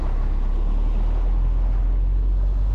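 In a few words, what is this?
truck engine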